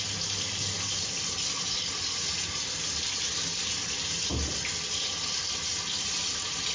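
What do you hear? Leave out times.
Shower water running steadily, a continuous hiss of spray falling in the stall.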